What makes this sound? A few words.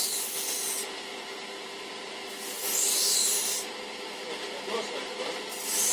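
grinding wheel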